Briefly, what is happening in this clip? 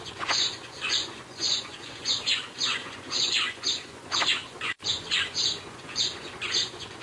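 Small birds chirping.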